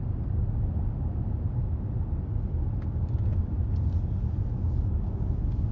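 Car driving along, heard from inside the cabin: a steady low rumble of engine and road noise.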